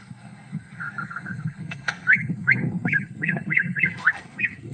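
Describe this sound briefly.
Songbird calls.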